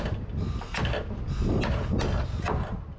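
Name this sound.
hammer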